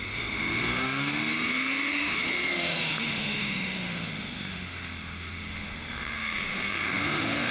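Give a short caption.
Supermoto racing motorcycle engine heard from on the bike, revving hard and dropping off again and again, its pitch repeatedly climbing and falling as the rider accelerates and backs off through the course, with a rush of wind noise.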